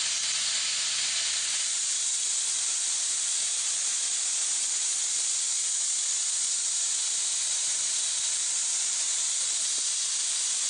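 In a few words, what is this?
steam locomotive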